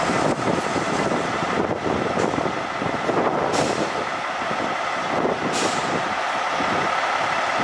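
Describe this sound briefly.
Diesel engines of fire trucks running steadily as the apparatus prepares to roll out.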